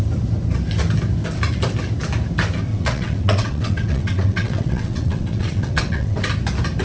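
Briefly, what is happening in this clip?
Wire whisk stirring dry cornbread mix (cornmeal, flour, sugar) in a large mixing bowl, with rapid, irregular clicks and scrapes of the wires against the bowl. A steady low hum runs underneath.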